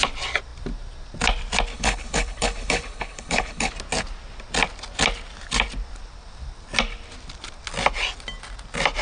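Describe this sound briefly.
Kitchen knife chopping an onion on a wooden cutting board.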